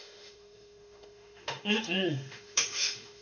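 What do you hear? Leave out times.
A metal fork clinking and scraping against a metal baking sheet.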